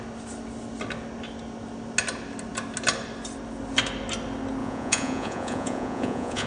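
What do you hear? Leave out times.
Lug nuts on a steel wheel being loosened with a wrench: scattered sharp metal clicks and clinks at irregular intervals, about a dozen in all.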